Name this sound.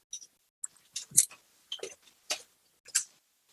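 computer clicking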